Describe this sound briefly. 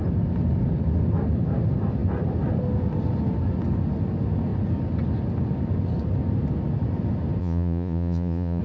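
Airbus A320 cabin noise on descent: a steady, deep rush of airflow and engine noise.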